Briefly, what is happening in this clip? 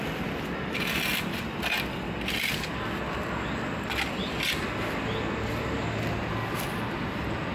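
A hand tool scraping and dragging through dry leaves and dirt.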